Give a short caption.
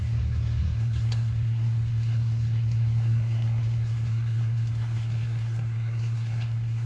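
Steady low hum of a running motor.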